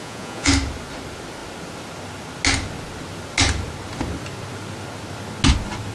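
Four separate computer mouse clicks, one or two seconds apart, over faint room tone.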